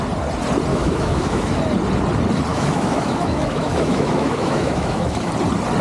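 Motorboat under way: a steady engine drone mixed with rushing water and wind on the microphone.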